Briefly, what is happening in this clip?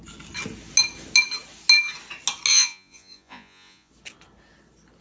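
Metal spoon clinking against a dish while serving out salsa.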